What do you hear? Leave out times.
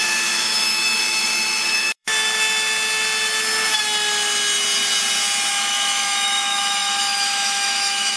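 CNC router spindle cutting slots in walnut, with a shop vacuum drawing through the dust shoe.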